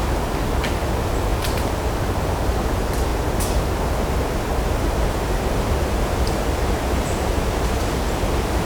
Morasko nature reserve - forest clearing
autumn wind brings down lots of leaves, branches and acorns. this a quite spacious area of the forest, not too many bushes near the forest floor. quite nice to listen to wind playing among trees (roland r-07 internal mics)